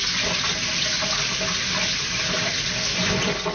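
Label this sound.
water tap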